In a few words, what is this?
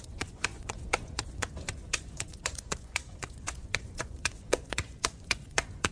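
dough slapping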